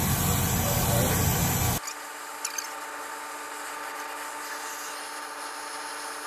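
Brazing torch flame hissing steadily on copper refrigerant pipe, cut off abruptly about one and a half seconds in. After that it is much quieter, with a few small clicks of handling.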